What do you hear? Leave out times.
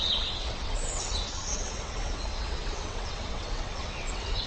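Rainforest ambience: birds calling with frequent short, high chirps and quick falling notes over a steady background hiss.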